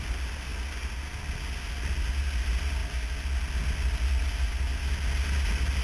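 Wind rushing over the microphone of a camera riding on a motorcycle at road speed: a steady low rumble with hiss, and the motorcycle's running noise blended in beneath it. It grows a little louder in the middle.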